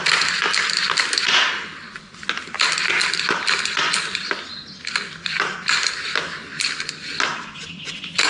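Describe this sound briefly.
Plastic and metal parts of a Stihl MS210C chainsaw's recoil starter being handled.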